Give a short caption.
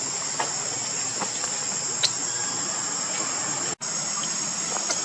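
Steady high-pitched insect chorus of forest crickets or cicadas, with a few faint ticks from the ground.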